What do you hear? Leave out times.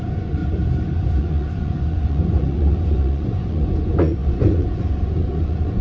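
T1 subway train running through a tunnel, heard from inside at the front.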